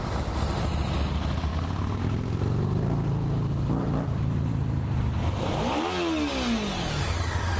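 2013 Kawasaki Ninja 300's liquid-cooled two-cylinder engine running at idle. The throttle is opened gently around two and a half seconds in, then blipped once about five and a half seconds in, the revs rising quickly and falling back to idle.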